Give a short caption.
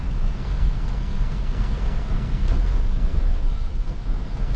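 Inside an Iveco Crossway city bus under way: a steady low rumble from the engine and drivetrain with tyre noise on a wet road.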